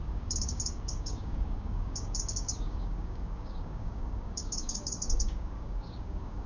A walnut tree, Katesgrove, Reading, Reading, UK - The angry Robin
This is the alarm call of an angry robin in the area. He is very angry because our cat, Joey, caught his chicks earlier this spring. Joey has very little skill as a hunter but this Robin and its partner built their nest in a highly accessible place in the hedge, very low to the ground. It is not easy to be both a bird-lover and a cat-lover, and we have been reminded of this all summer long, because whenever the cat is in the garden, the Robin produces these urgent alarm-calls. On behalf of our cat we really apologise to the Robins.